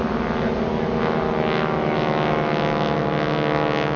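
Pratt & Whitney R-1340 Wasp radial engines of SNJ/T-6 Texan warbirds droning steadily with propeller buzz as two planes climb under power and split apart.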